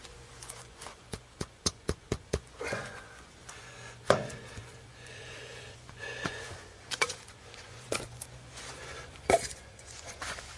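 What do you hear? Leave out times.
Dry dead sticks knocking and clattering against each other and the logs as they are laid crosswise into a fire lay. There are many light clicks and a few sharper knocks.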